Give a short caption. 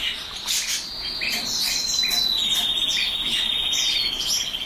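Songbirds chirping and singing: a steady run of quick high chirps mixed with short trills and held whistled notes.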